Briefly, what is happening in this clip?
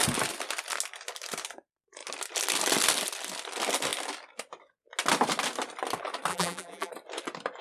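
Plastic wrapping and packing paper crinkling and rustling as a potted orchid is unwrapped and lifted out of a cardboard box, in three long spells of crackling with short pauses between them.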